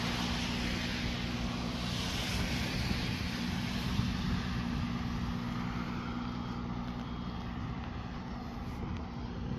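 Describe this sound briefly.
Car driving: a steady engine hum with tyre and road noise.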